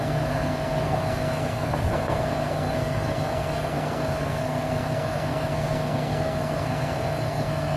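Steady hum of a running electric motor with a constant mid-pitched whine and a low drone, unchanging throughout; a couple of faint clicks about two seconds in.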